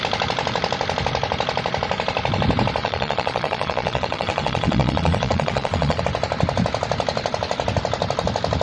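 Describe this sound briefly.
Small sand-transport boat's engine running steadily across the water, a rapid even putt-putt rattle.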